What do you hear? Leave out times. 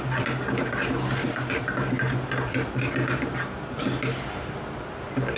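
A metal spoon stirring a thick sauce in a small bowl, with light, irregular clicks as it taps and scrapes the bowl's sides. A faint low hum runs underneath.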